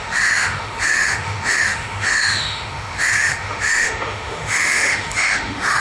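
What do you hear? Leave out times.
A crow cawing over and over.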